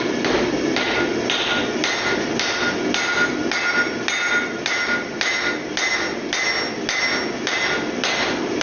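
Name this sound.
hammer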